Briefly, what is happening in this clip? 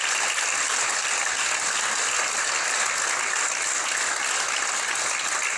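Audience applauding.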